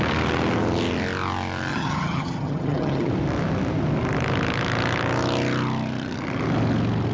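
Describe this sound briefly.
A long stream of motorcycles riding past one after another, Harley-Davidson V-twin cruisers and touring bikes among them, their engines rumbling loudly. The sound swells and falls in pitch as each group passes, with a few brief dips between groups.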